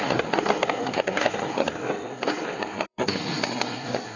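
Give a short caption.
Firecrackers and fireworks going off continuously, a dense crackle of bangs and pops from many places at once.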